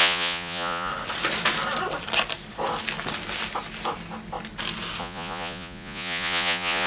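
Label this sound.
paper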